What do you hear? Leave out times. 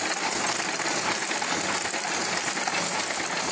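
Match-making machine running at full speed: a loud, steady, fast mechanical clatter of moving metal parts with no pauses.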